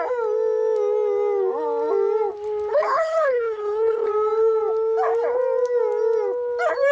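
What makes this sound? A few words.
dog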